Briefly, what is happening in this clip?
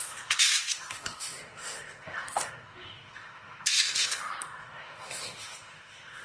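Small plastic snap fasteners clattering in a plastic compartment box as fingers pick through them, mixed with clicks from handling snap pliers. The clattering comes in several separate spells.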